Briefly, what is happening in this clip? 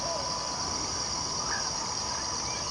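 Insects droning steadily at a high pitch, with a thinner, lower steady tone beneath, and many short bird chirps and calls scattered throughout.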